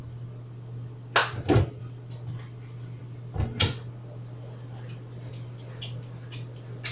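A few sharp knocks and clicks of kitchen items being handled on a counter, the loudest about one and three and a half seconds in, with fainter ticks between them, over a steady low hum.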